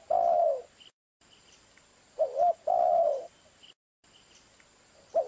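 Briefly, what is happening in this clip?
Spotted dove cooing.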